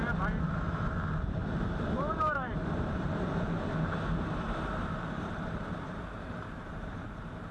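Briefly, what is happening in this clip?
Sport motorcycle cruising at about 100 km/h in fourth gear: a steady engine hum under heavy wind rush on the microphone.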